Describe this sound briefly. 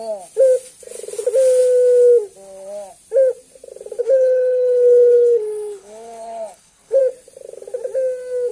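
A caged Barbary dove (puter pelung) cooing over and over in a repeated phrase: a short rising note.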